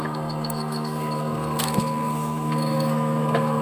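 Small petrol engine of a wooden river boat running at a steady speed with the boat under way, a constant drone that gets a little louder about two-thirds of the way in.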